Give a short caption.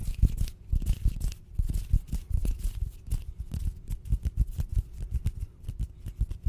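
Hand sounds made right against a microphone: fingers and palms rubbing and fluttering, a continuous crispy, crackly rustle full of fine clicks, with a heavy close-up low end.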